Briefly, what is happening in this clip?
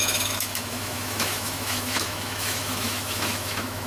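Soba noodles, onions and meat sizzling steadily in a hot frying pan.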